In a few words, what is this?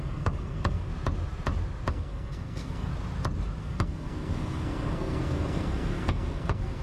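cleaver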